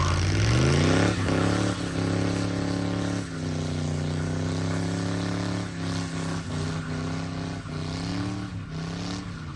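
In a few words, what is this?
car engine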